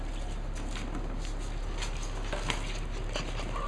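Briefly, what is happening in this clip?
Puppies playing with plastic ball-pit balls on a wooden floor: scattered light clicks and taps of balls and paws over a steady low hum.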